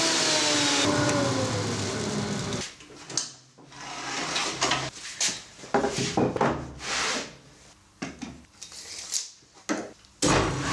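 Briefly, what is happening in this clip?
Benchtop thickness planer running with dust extraction as oak strips pass through, a steady motor whine over the cutting noise.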